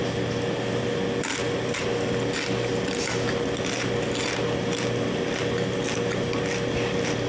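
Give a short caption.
A person chewing crunchy snack food close to the microphone: irregular soft crunches and clicks.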